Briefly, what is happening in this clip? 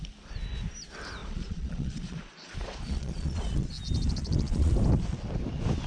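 Footsteps swishing through tall dry grass, with wind buffeting the microphone.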